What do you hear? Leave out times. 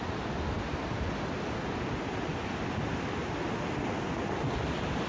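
Heavy ocean surf breaking, a steady wash of waves, with wind gusting on the microphone.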